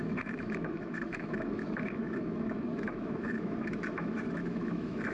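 Steady noise of riding a bicycle along a paved path: wind on the microphone and tyre noise, with many light rattling clicks from the bike and its mount.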